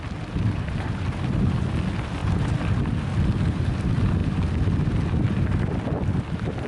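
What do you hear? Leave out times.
Wind buffeting a bike-mounted camera's microphone, over mountain bike tyres rolling on a gravel road: a steady rough rush.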